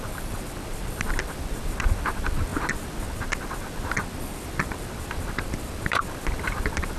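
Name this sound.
mountain bike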